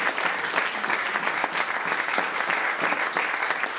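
Audience in a hall applauding: many people clapping at once in a dense, steady patter.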